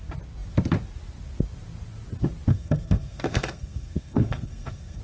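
Clear acrylic stamp block knocking and tapping against an ink pad and the craft mat as a stamp is inked and pressed onto tissue paper: a scattered series of light clicks and knocks, with one sharper knock about four and a half seconds in.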